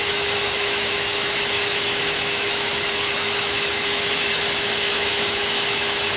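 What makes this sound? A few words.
motor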